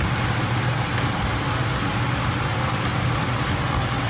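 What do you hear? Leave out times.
Steady low machine hum over a broad rushing background, with a few faint clicks and rustles of copper wire being bent by hand.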